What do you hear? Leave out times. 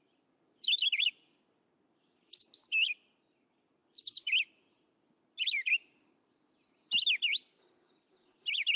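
Red-eyed vireo singing.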